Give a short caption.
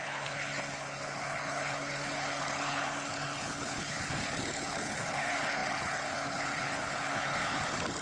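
Outboard motor of a small motorboat running at speed, a steady drone that slowly grows louder as the boat comes closer.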